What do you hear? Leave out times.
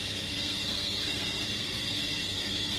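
Table saw running steadily with a high, even whine from the blade and motor while a Sapele board is fed along it for a rip cut.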